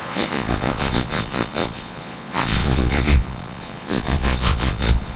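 Rubber concrete stamp mats being tamped and handled on fresh concrete: a series of soft irregular knocks and taps. A low rumble comes and goes underneath.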